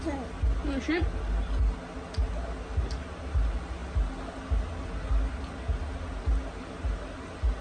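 A small child's brief high vocal sounds in the first second or so. Throughout there are irregular low thuds, with a few faint clicks as sauce-covered shrimp is peeled by hand.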